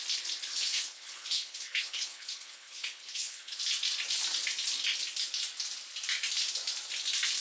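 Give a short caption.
Water running from a tap and splashing over hair and hands as the hair is rinsed, a steady hiss full of small splashes.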